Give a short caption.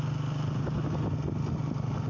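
Motorcycle engine running steadily while riding at an even speed, its hum holding one pitch throughout.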